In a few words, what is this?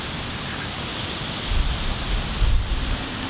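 animal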